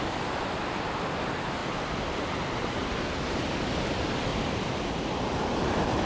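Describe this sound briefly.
Ocean surf breaking and washing up a sandy beach.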